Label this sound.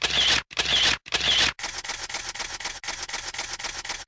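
noise effect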